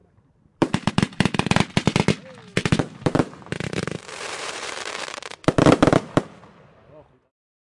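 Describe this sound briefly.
Fireworks going off.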